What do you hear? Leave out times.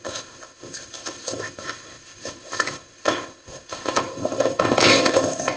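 Hands handling the plastic top of a De'Longhi tabletop dishwasher: scattered sharp clicks, knocks and rubbing of plastic parts.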